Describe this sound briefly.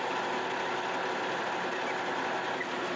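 Diesel engine of a MAZ snowplow truck running steadily under way, heard from inside the cab, with a constant rumble of road noise.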